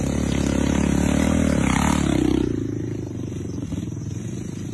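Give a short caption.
Dirt bike engines running as riders come along a dirt trail one after another.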